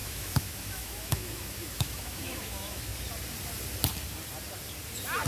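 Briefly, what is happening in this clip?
Volleyball being struck by players' hands and forearms during a rally: a series of sharp slaps, about six in all, unevenly spaced.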